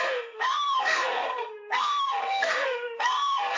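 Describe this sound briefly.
A dog left alone at home howling at the window. It gives a string of long howls, each sliding down in pitch, with short breaks between them.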